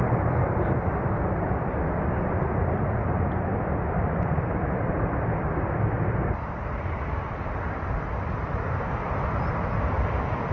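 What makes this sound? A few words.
jet engine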